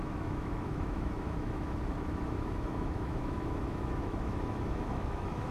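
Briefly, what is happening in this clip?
Heavy wind noise on the microphone from riding at road speed, over the steady running of a Royal Enfield Himalayan's 411 cc single-cylinder engine holding an even pace.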